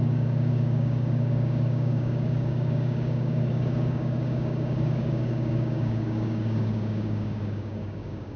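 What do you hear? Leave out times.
Superbird's 543-cubic-inch V8 heard from inside the cabin while driving.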